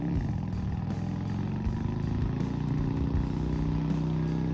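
Vehicle engine running at high, fairly steady revs during a tyre burnout.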